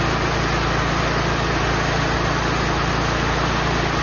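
Kohler 27 hp V-twin engine on a Vermeer SC252 stump grinder running steadily at full throttle, at about 3,300 to 3,400 rpm.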